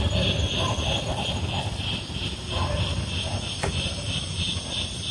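Crickets chirping in a steady, even pulse of about four chirps a second, over a faint low rumble of open-air background.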